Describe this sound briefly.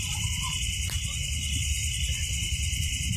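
Crickets chirring steadily in a night chorus, a shrill pulsing trill with no break.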